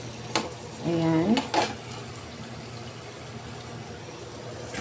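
Cooking oil sizzling steadily in a frying pan as cheese-filled tikoy turon fry in it, with a few light clicks: one about half a second in, one near two seconds and one near the end.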